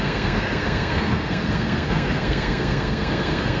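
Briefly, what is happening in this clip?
Train cars rolling steadily past at close range on the CSX main line, a continuous clatter and rumble of wheels on rail with no break.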